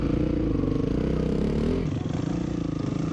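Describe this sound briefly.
Dirt bike engine running and being revved, its pitch rising and falling.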